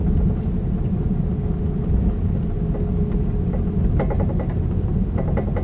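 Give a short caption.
Running noise of a 583-series electric sleeper train heard from inside the car, close above a motored bogie: a steady low rumble of wheels on rail, with scattered sharp clicks and knocks.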